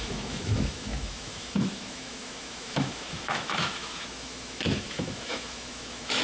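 Trading cards being handled on a tabletop: a few faint, scattered clicks and taps, then a short rustling swish near the end.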